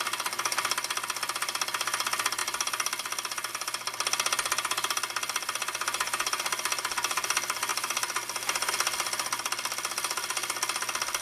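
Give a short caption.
Craftsman 103.23620 bench drill press running, its belt and pulleys turning with a loud, rapid, steady clattering rattle: the unexplained noise the owner wants to fix.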